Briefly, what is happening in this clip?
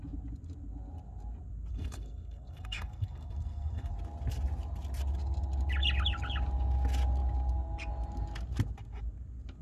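Budgerigar chicks shuffling and scratching in seed-husk bedding in a cardboard nest box: a run of small irregular clicks and rustles.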